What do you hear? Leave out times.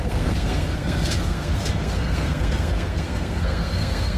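Tram running on its track: a steady rolling rumble of wheels on rail, with scattered clicks and a few brief high-pitched squeals from the wheels.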